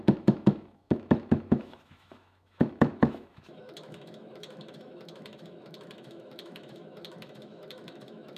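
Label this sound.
tapping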